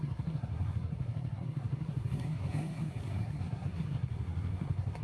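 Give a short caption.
Motorcycle engine idling steadily.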